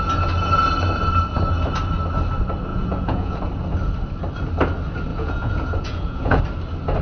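Cable-hauled incline railway car running up its steep track: a steady low rumble with scattered sharp clicks and clacks. A thin steady whine is strongest in the first couple of seconds and then fades.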